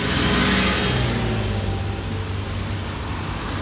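A large road vehicle passing close in heavy city traffic on a rainy street: a steady low motor hum with a hiss of wet-road noise that swells about a second in, then eases.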